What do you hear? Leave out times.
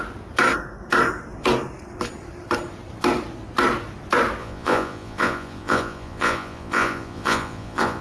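Japanese adze (chouna) hewing a squared log beam.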